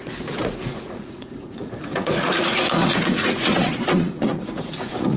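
An empty plastic fuel tank being turned and handled while a baling wire is worked through it: a run of scraping, rubbing and light knocks, busiest in the middle.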